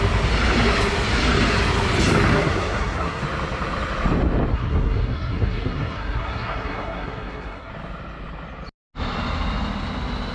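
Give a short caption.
A train of red double-deck coaches rolling past a platform.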